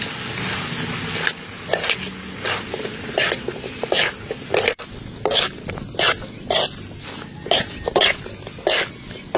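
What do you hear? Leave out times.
Spatula scraping and knocking against a wok as noodles, bok choy and pig liver are stir-fried, over a steady sizzle.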